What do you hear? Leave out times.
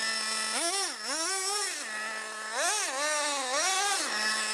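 Traxxas Revo 2.5 nitro RC monster truck's small 2.5 cc two-stroke glow engine revving up and down again and again under throttle, dropping back briefly to a steady high idle between bursts.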